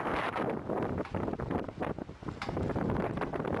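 Wind buffeting the camera microphone in loud, rough gusts that rise and fall throughout.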